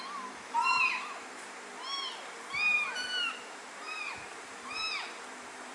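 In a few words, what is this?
kitten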